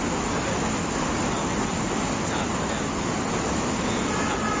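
Steady road and wind noise from a moving vehicle, with a constant low rumble of wind on the microphone.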